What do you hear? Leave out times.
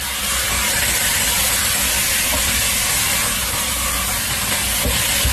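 Chicken pieces sizzling in hot oil in a stainless steel pot, stirred and turned with a plastic spatula.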